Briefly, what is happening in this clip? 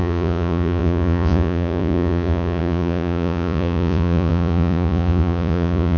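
Steady low rumble of city street ambience, like passing traffic, with a faint hum running through it.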